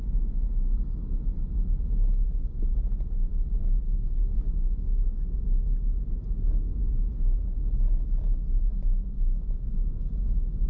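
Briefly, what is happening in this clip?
Loud, steady low rumble that fills the bass, flickering in level, with a few faint ticks on top.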